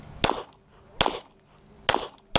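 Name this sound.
pistol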